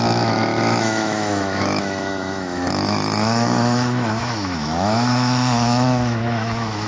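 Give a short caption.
Small go-kart engine running hard, its pitch rising and falling again and again as it revs up and eases off through the turns.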